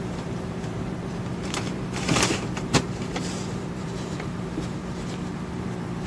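A brief crinkling rustle of a paper bag about 2 seconds in, as a cat pulls its head free of it, with a few faint taps and scuffs before and after over a low steady hum.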